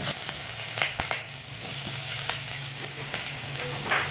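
Sliced onions and green chillies sizzling in hot desi ghee in a kadai, the sizzle starting suddenly as they hit the fat and then holding steady, with a few light ticks.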